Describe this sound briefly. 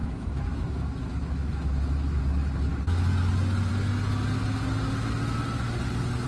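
1948 Dodge Power Wagon's flathead straight-six engine pulling the truck along, heard from inside the cab.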